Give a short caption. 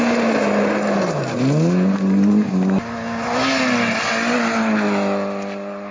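Peugeot 205 GTI 1.9 rally car's four-cylinder engine at full throttle on gravel.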